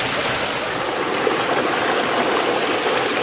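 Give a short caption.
Mountain stream cascading between boulders in a small waterfall.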